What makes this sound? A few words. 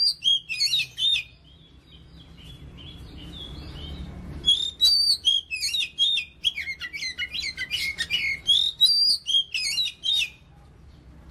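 magpie-robin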